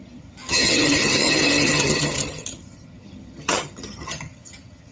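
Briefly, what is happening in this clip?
Sewing machine stitching piping onto a garment neckline.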